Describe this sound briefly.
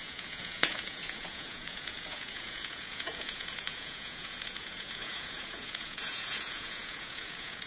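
Steaks sizzling on the grate of a miniature charcoal grill: a steady hiss with a few sharp pops of fat.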